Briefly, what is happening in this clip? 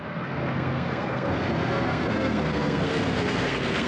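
A formation of piston-engined propeller warbirds flying past overhead, the engines running together with a falling pitch as they pass.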